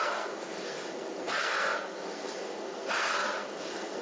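A woman breathing out hard three times, about a second and a half apart, once with each swing of a dumbbell Russian twist.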